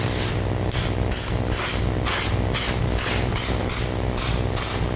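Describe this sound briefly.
Aerosol can of temporary tack spray adhesive giving a quick run of about ten short hissing sprays.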